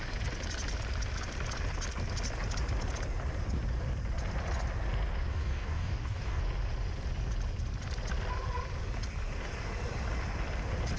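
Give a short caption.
Wind rushing over an action camera's microphone as a mountain bike descends at speed, with a steady low rumble, over the sound of its tyres running on a dry, loose dirt trail. Short clicks and knocks from the bike come through the wind.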